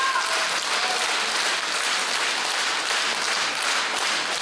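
Concert hall audience applauding, a dense steady clapping after a performance.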